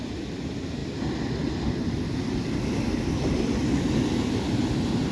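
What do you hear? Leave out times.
Ocean surf breaking and washing up the beach, mixed with wind rumbling on the microphone.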